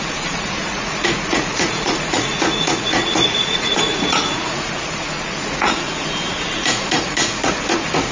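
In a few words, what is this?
screwdriver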